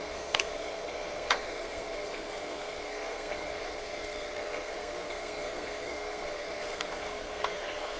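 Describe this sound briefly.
Deer mouse gnawing on a small peeled oak stick: faint, scattered ticks and scrapes, with a few sharper clicks, over a steady hum.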